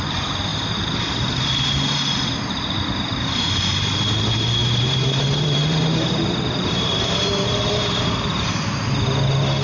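A Sydney Trains Waratah electric train approaching the platform, its low motor hum and whine growing louder as it nears, the whine climbing in pitch over the last few seconds. Crickets chirp steadily throughout.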